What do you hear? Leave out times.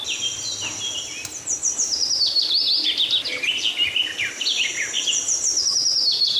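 Birds chirping and singing in overlapping waves.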